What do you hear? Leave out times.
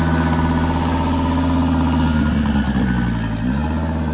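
Twin-turbo 8.4-litre V10 of a 2014 Dodge Viper running at a steady idle.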